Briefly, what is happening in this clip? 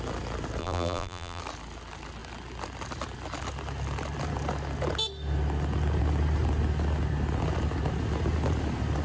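Motorcycle engine running steadily while being ridden along a road.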